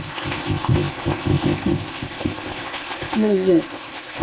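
Sea bream and asparagus frying together in a pan: a steady sizzle with scattered small clicks and scrapes. A short voice sound comes about three and a half seconds in.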